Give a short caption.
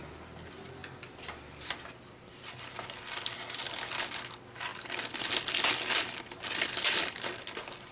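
Packaging being handled.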